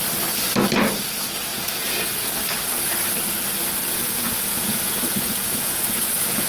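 Steady hiss of a pan of pasta boiling on the hob, while shredded cooked chicken is tipped from a bowl into a glass baking dish. Two sharp knocks about half a second in as the bowl strikes the dish.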